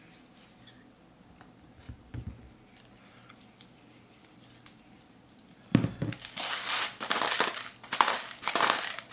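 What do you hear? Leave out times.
Hand salt grinder grinding coarse pink salt crystals.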